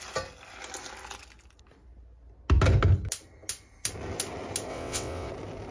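Hot water poured from a kettle onto dry pasta in a stainless steel pot, then a loud metallic clatter about three seconds in. After that a gas hob's spark igniter clicks about six times, roughly three a second, and the burner catches and runs on with a steady hiss.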